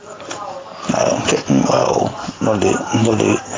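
A man's voice in short phrases with pauses between them, after a brief lull near the start.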